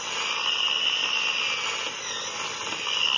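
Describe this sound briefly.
Air-driven disc sander with 60-grit sanding paper running against a wooden boat hull.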